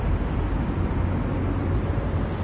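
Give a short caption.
Motorway traffic: a continuous rush of tyres and engines from cars and trucks passing at speed.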